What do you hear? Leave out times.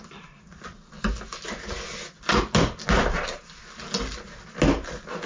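Cardboard box being opened by hand: a handful of sharp rips and cracks as the packing tape and top flaps are pulled open.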